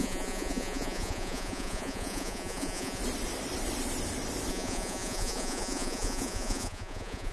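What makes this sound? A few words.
sea surf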